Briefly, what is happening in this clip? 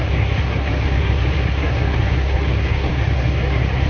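Isuzu 6HE1 six-cylinder diesel engine of a 1998 Isuzu Forward truck idling steadily.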